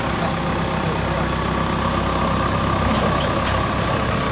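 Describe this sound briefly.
JCB 3DX backhoe loader's diesel engine running steadily as its front loader arm lifts a concrete mixer.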